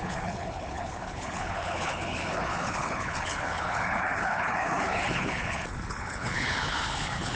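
A vehicle passing on the road: engine and tyre noise builds to a peak about four to five seconds in, then fades away.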